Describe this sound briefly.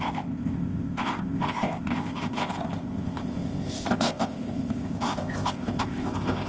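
Hidromek backhoe loader at work: its diesel engine runs steadily, with frequent scrapes and knocks throughout as it moves fill.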